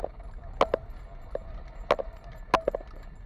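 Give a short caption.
A car's suspension and cabin knocking and rattling over a potholed road.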